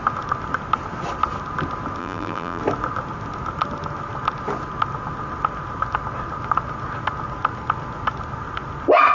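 A Maltese puppy gives one short, sharp yip about nine seconds in, over a faint steady hum and scattered small clicks.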